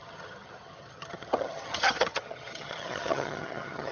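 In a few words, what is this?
skateboard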